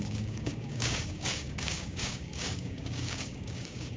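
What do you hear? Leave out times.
Garden clean-up work in a flower bed.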